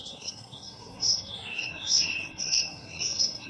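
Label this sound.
bird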